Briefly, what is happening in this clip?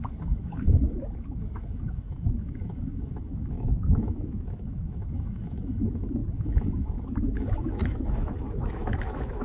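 Low, rumbling wind and water noise aboard a small fishing boat, with a few dull knocks against the hull.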